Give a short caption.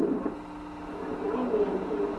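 Indistinct, muffled voices over a steady hum and noise, too unclear for any words to be made out.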